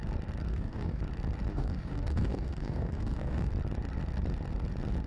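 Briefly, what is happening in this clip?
Wind buffeting the microphone of a camera mounted on a recumbent bicycle ridden at speed: a loud, steady low rumble.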